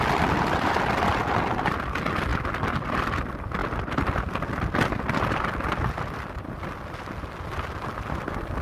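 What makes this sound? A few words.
wind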